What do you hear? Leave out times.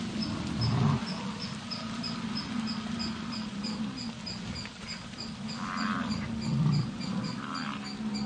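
American bison bulls fighting head to head: a low, wavering rumble with a couple of heavier low thumps.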